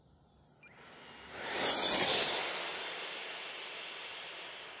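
Freewing F-16 RC jet's 90 mm electric ducted fan sweeping past on its landing approach with gear down: a rushing, whining sound swells within about a second to a loud peak. The high whine dips slightly in pitch as the jet goes by, then holds as the sound slowly fades.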